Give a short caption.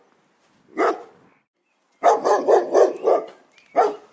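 Rottweiler barking in rapid volleys of several barks each, separated by short pauses.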